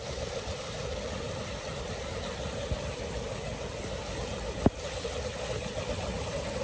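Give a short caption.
Floodwater churning and rushing down into a street drain: a steady, even rush of water.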